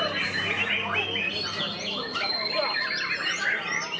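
White-rumped shamas (murai batu) singing: fast, varied chirps and whistled phrases that overlap one another, over a low murmur of voices.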